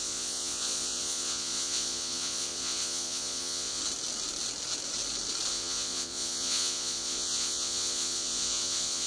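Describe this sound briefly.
MIG/MAG (semi-automatic gas-shielded) welding arc burning without a break on a vertical seam.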